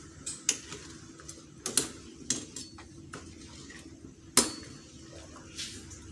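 A metal ladle stirring soup in a stainless steel pot, clinking against the pot's rim and sides several times, with the loudest knock about two-thirds of the way through.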